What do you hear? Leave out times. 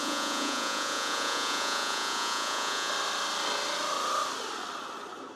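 Corded electric drill spinning a 65 mm Kodenki hole saw as it cuts into 12 mm plywood: a steady motor whine with the saw teeth rasping through the wood.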